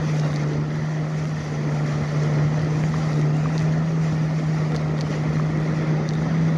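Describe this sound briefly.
Jet ski engine running at a steady cruising speed, a constant hum, with the rush of water and wind over it.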